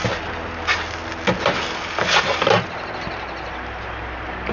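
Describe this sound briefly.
Propane burner of a Jetboil camp stove running with a steady low rush under a frying pan, while a spatula scrapes and taps the pan as a pancake is turned.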